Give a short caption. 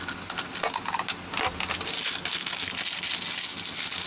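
A few sharp clicks and taps.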